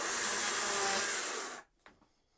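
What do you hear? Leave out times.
Stihl MSA battery chainsaw with a dime-tip carving bar cutting shallow notches into scrap wood, its motor running with a steady whine.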